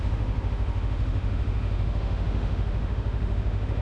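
Sport motorcycle engine running at low revs while the bike rolls slowly, a steady fast low pulsing.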